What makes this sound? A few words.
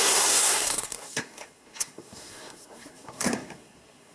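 power tool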